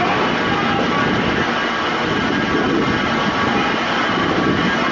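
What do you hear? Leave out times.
Escalator running steadily as it carries the rider down, a continuous mechanical rumble with faint steady high tones over it.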